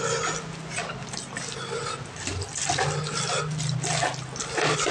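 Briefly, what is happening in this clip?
Eating by hand with the mouth close to the microphone: chewing and lip smacking, heard as many short sharp wet clicks at an uneven pace, along with fingers mixing rice on a plate.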